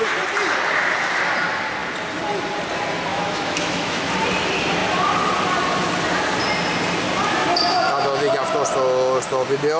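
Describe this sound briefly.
Basketball bouncing on a wooden indoor court floor, with players' voices echoing in a large hall.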